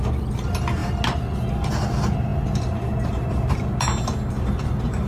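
Metal hand tools and steel electrical fittings clinking and clicking on a wooden worktable as they are handled, with the sharpest clink about three and a half seconds in; a steady low hum underneath.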